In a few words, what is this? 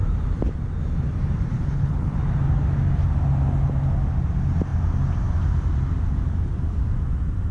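car engine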